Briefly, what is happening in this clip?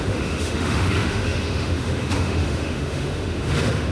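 Empty autorack freight cars rolling past: a steady rumble of steel wheels on rail.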